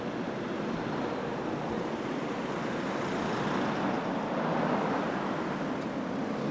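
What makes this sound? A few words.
road traffic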